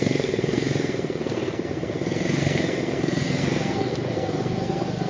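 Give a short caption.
A small engine running steadily with a rapid, even throb, over short intermittent bursts of high hiss.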